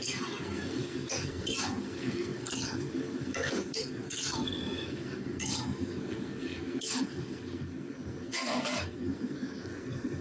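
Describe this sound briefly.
Spatula scraping and clinking against a pan as a thick chicken-and-potato curry is stirred, in about a dozen irregular strokes.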